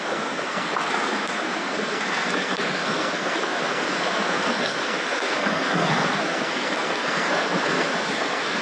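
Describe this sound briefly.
River water rushing steadily, with a few faint sharp clicks.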